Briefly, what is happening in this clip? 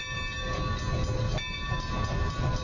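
1924 Baldwin 2-8-2 steam locomotive and its train rolling slowly over a road crossing and away, wheels clicking over the rail joints over a low rumble, while a bell rings over and over.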